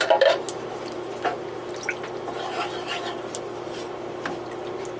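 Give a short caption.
Wooden spatula scraping and knocking against a frying pan as cream of mushroom soup is stirred into ground chicken, mushrooms and broth.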